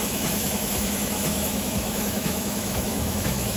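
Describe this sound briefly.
Continuous spraying hiss, steady throughout, with a low steady hum underneath.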